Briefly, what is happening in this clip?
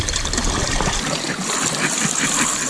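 Small sea waves lapping and trickling against shore rocks, with a few sharp clicks and knocks from handling a fishing rod and line.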